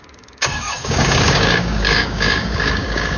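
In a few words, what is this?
diesel generator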